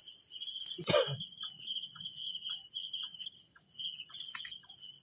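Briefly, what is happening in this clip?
A night chorus of crickets chirping steadily and densely. A few short human voice sounds break in.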